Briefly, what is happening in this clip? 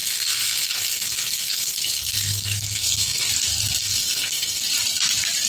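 Chopped onions sizzling in hot oil in a kadai, a steady frying hiss.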